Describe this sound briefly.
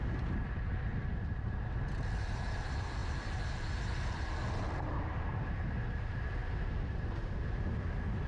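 Wind rumbling steadily on the microphone of a moving bicycle.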